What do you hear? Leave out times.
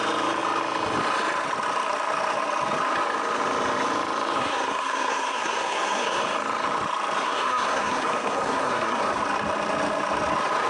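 A V-belt-driven sanding wheel runs steadily while the wooden shaft of a sassafras canoe paddle is pressed against it and sanded.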